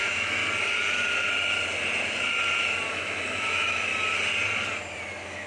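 Electric rotary car polisher running with a high whine, its level rising and falling as the pad works the door panel. About four and a half seconds in it is switched off, and the whine falls in pitch as it winds down.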